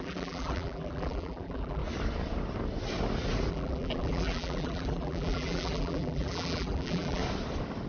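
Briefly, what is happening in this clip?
Wind buffeting the microphone and water rushing and splashing along a sailing boat's hull as it sails upwind through waves: a loud, steady rush with rapid flutter.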